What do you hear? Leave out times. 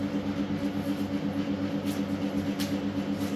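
Steady electrical hum of a running household appliance motor, with a few faint clicks now and then.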